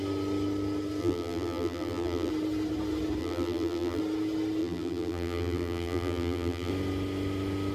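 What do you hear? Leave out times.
Suzuki GSX-R1000's inline-four engine running under light throttle while riding.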